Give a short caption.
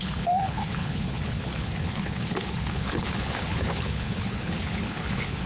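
Outdoor ambience dominated by a steady, high-pitched insect drone.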